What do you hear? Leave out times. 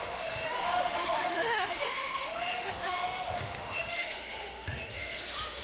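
A basketball being dribbled on a hardwood gym floor during play, with sneakers squeaking and players' and spectators' voices calling out, all echoing in the gym.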